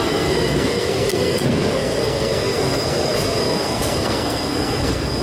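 Schindler hydraulic elevator running: a steady low rumble with a high whine over it, and two sharp clicks about one and a half seconds in.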